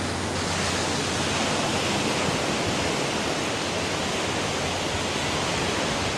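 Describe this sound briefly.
Steady rushing hiss of ocean surf breaking and washing up a sandy beach.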